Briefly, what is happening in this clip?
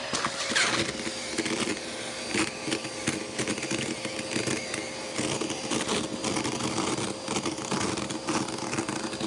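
Vacuum cleaner running with a steady whine while its wand sucks up loose squares of tissue paper from carpet, the paper crackling and ticking as pieces are drawn into the hose.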